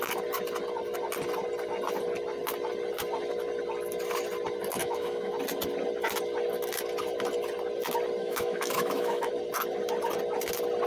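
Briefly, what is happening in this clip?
Small die-cut pieces snapping and popping out of a paperboard puzzle sheet as fingers push them free.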